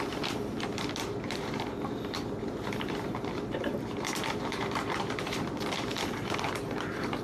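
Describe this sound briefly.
A hand rummaging in a crinkly snack-chip bag of Brim's Spicy Hot Flavored Rings.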